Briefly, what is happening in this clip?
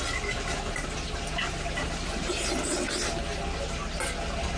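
Spoon and chopsticks clinking and scraping against a stainless steel bowl as rice is mixed and eaten, in scattered light clicks.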